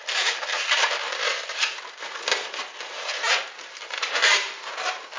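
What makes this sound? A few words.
balloon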